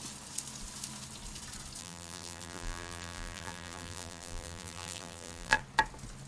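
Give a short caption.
Millet egg pancake frying and sizzling on a hot griddle, with a metal spatula clinking and scraping against the plate.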